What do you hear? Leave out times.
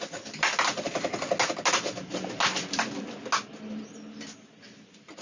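Old lath-and-plaster ceiling being pulled down by hand.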